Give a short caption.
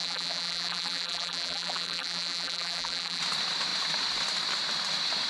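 Steady night-time insect chorus: a constant high, even drone over a soft hiss, with a few faint scattered ticks.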